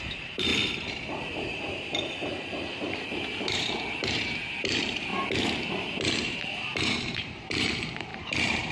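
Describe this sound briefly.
Metal being struck again and again.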